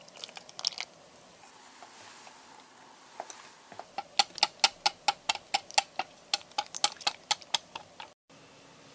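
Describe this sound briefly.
Wire whisk beating crepe batter in a glass bowl.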